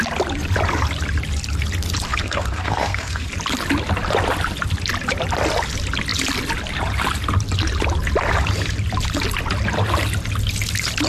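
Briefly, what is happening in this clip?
Kayak paddling: water splashing and dripping off the paddle blades in many short, irregular splashes, over a steady low rumble.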